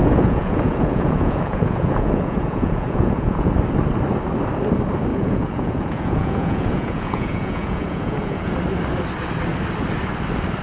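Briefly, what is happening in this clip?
Wind rushing and buffeting over the microphone of a camera on a moving motorbike, over a low rumble of vehicle and road noise.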